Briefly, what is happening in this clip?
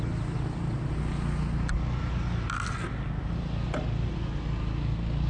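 ATV engine idling steadily while the quad sits stopped on the sand.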